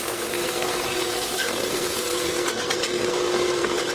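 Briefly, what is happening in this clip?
Wood-Mizer LT50 band sawmill running with a steady engine hum.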